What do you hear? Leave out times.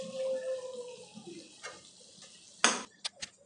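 A pan of fish curry on a gas stove.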